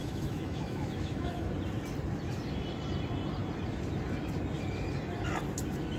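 Aseel chickens clucking and calling faintly over a steady low background rumble, with a brief tap near the end.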